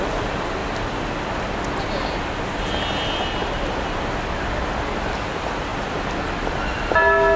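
Steady city street traffic noise, then near the end the Wako building's clock-tower time-signal chime starts, its bell notes ringing out clear and sustained over the traffic.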